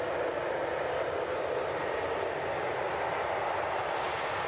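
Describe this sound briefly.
Jet airliner engine noise: a steady, loud rushing sound with no clear pitch, holding level throughout.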